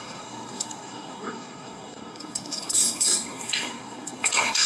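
Light metallic clicks and clinks of a round chrome wire grill rack being lifted out of a convection microwave oven and set down. The clinks come mostly in the second half, after a couple of seconds of near quiet.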